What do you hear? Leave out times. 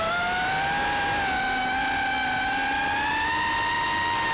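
Racing quadcopter's motors and propellers whining, heard from the onboard camera, the pitch drifting up and down with the throttle.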